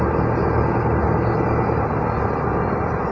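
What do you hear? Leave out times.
A river ferry's engine running steadily: an even, low hum with a rushing noise over it, not changing in level.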